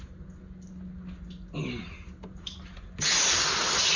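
Garden hose spray nozzle spraying water onto a cutting board to rinse it, a loud steady hiss starting about three seconds in, after a few faint handling sounds.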